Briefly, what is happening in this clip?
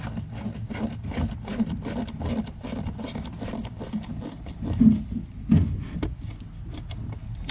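A hand screwdriver turning a screw on a spa-pack heater assembly.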